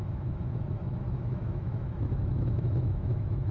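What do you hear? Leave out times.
Steady low rumble of wind buffeting an outdoor nest-camera microphone.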